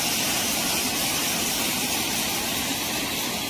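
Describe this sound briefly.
Mountain-stream waterfall pouring into a rock pool.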